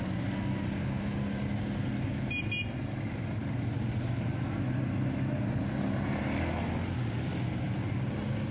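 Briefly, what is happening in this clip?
A convoy of quads (ATVs) driving past one after another, their engines running together in a steady hum at low revs.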